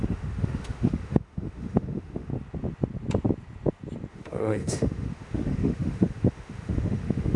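Short clicks and knocks of hands working the last mounting bolt loose and freeing a 3D printer's motherboard from its metal frame. They run over a steady low rumble.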